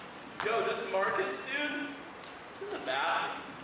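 Speech only: a voice speaking a few short phrases, quieter than the on-microphone dialogue around it.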